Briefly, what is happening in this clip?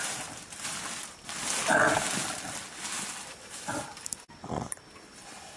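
Short animal calls.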